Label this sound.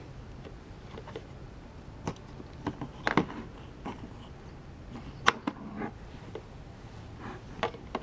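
shape sorter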